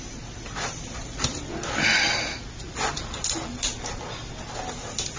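Handling and prying at the edge of a laptop LCD panel: a soft breathy exhale about two seconds in, then two sharp plastic clicks close together as the panel's frame is worked loose.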